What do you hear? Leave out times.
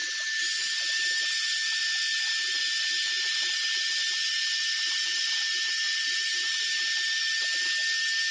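The homemade CNC machine's wood router running steadily at full speed as it cuts gasket paper glued to cardboard: a high whine with a hiss.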